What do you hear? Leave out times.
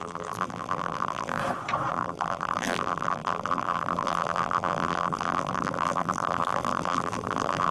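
Indistinct voices over a steady background noise, with no clear words.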